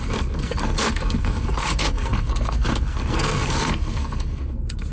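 Package wrapping and paper rustling and crinkling as a parcel is torn open and its contents pulled out by hand, loudest about one and two seconds in and in a longer stretch toward four seconds, over a low steady rumble.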